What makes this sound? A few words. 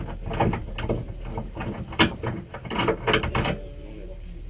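knocking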